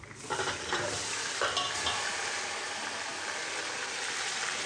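Marinated chicken dropping into hot ghee and softened onions in an aluminium pot: a loud sizzle breaks out about half a second in and settles into a steady frying hiss as the chicken starts to sear. A few clatters sound in the first two seconds.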